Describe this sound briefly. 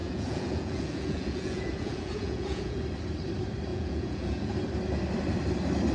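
Freight train cars rolling past.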